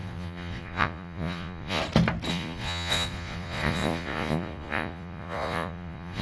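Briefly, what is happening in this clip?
Plastic-wrapped accessories and bags of small parts rustling and clinking as they are handled and set down, in irregular short strokes.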